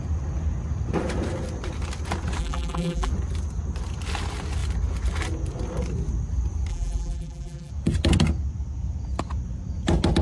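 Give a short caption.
Butter sizzling in a small pan on a propane camp stove.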